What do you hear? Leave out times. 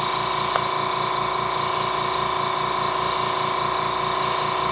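Dual-action airbrush with a gravity-feed cup hissing steadily as it sprays paint onto paper in thin strokes. A fast, even low pulsing runs underneath.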